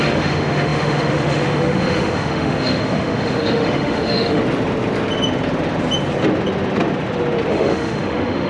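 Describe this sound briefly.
Kenworth semi-truck's diesel engine running as the tractor-trailer maneuvers.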